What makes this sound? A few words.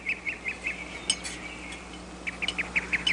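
bird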